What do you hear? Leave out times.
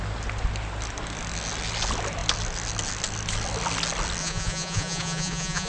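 Shallow stream water flowing and rippling around a wading angler, with scattered small splashes and ticks over a low steady hum.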